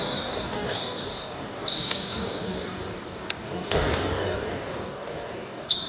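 Indoor handball play on a sports-hall court: repeated short, high shoe squeaks on the floor, a few sharp ball bounces, and a heavier thud about four seconds in, all ringing in the large hall.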